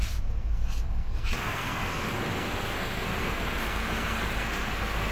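Low, steady rumble of a Mercedes-Benz bus's idling engine inside the cabin. About a second in it cuts abruptly to a steady hiss and rumble from beside the running bus at the kerb.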